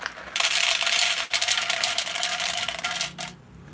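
Green coffee beans poured from a paper bag into a plastic cup, a dense rattle of beans striking the cup. It starts about half a second in and lasts about three seconds.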